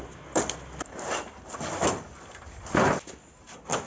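A chisel jabbed into a cardboard carton and its plastic strapping on a wooden bench: a string of sharp knocks and cracks, about six in four seconds, the loudest about three seconds in.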